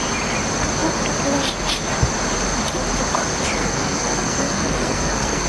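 Insects trilling steadily in one unbroken high-pitched tone, with a few faint ticks about two seconds in.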